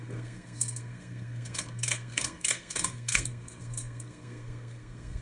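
GEV ceiling fan running: a steady motor hum that pulses about once a second. A quick run of sharp clicks and rattles comes about one and a half to three and a half seconds in.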